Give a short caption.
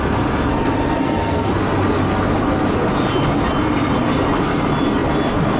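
Dense, steady experimental noise-drone texture: a rumbling wash of noise with short faint tones drifting through it.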